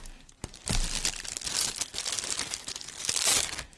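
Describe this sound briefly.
Plastic wrapping crinkling and tearing as it is pulled off a glass storage jar.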